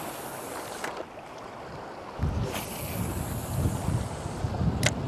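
Steady rush of water, with wind buffeting the microphone from about two seconds in, and a single sharp click near the end.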